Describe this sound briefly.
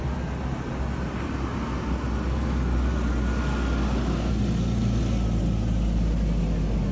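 Road traffic.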